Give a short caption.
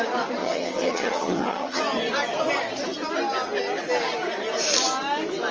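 Several people talking at once in the background, their words indistinct.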